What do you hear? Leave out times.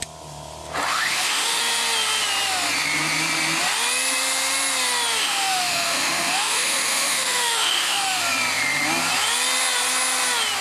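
Makita UC4020A corded electric chainsaw with a 40 cm bar cutting through a thick log.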